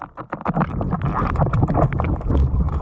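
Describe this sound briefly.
Underwater sound picked up by a camera during a breath-hold dive.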